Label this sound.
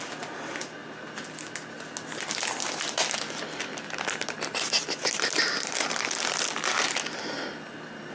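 paper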